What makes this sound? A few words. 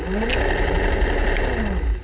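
underwater scooter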